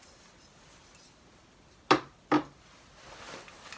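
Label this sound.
perfume spray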